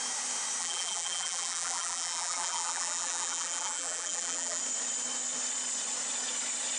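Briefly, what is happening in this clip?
Dornier 328JET's two Pratt & Whitney Canada PW306B turbofans at taxi power: a steady high-pitched whine with several held tones over a broad rush of engine noise, as the airliner taxis past and away.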